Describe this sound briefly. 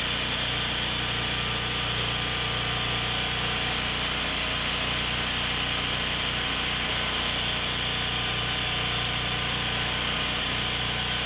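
Electric angle grinder grinding a steel knife blade clamped in a vise.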